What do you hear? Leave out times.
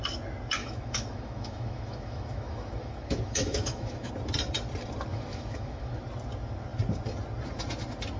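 Wooden spoon stirring spaghetti sauce in a stainless steel skillet, with scattered knocks and clicks against the pan.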